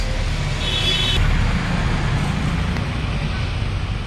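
Low, steady rumble of road traffic with a short, high-pitched vehicle horn toot about a second in.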